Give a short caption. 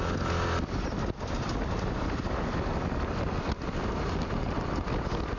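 Motor scooter engine pulling away.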